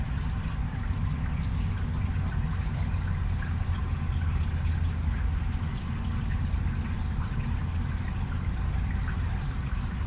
Oakwood Cemetery, Austin, TX, USA - Cemetery Irrigation Duct 2
Recorded with a pair of DPA 4060s and a Marantz PMD661
1 November 2015